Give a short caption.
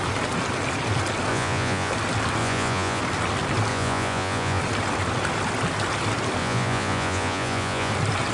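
Steady rush of running water, like a flowing stream, holding an even level throughout: the masking sound track of a subliminal recording.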